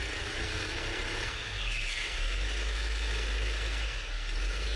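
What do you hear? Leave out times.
Go-kart engine heard from on board, revving up again and again as it accelerates and dropping back between, over a heavy low rumble. A few brief high squeals come and go.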